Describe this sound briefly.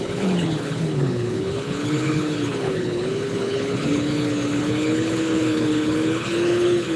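Suzuki Jimny's engine revving up and down again and again as the 4x4 labours through deep mud.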